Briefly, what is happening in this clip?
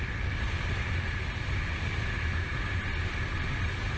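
Touring motorcycle riding along at road speed: steady wind rush buffeting the microphone over the running engine.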